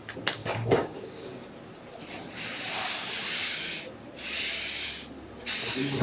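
A cloth wiped across a tabletop in three strokes, each a rubbing hiss, the first the longest. A few light taps come about half a second in.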